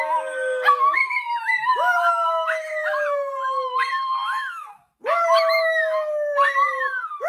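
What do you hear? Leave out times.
Several miniature schnauzers howling together in long, overlapping, wavering calls, with the people holding them howling along.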